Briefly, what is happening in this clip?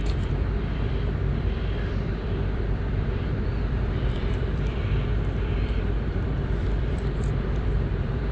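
Steady low outdoor rumble, with faint short chirps now and then.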